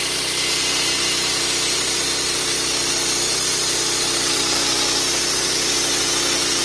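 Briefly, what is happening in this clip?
A few knocks and clatters.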